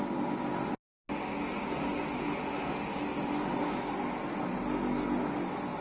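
Small gas-fired drum coffee roaster running: a steady mechanical whir from its drum motor, fan and burner, with a faint hum. The sound cuts out for a moment about a second in.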